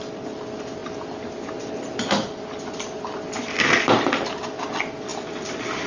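A man chewing a mouthful of pizza, with a few short knocks and rustles from the cardboard pizza box being handled, the loudest about three and a half seconds in. A faint steady hum runs underneath.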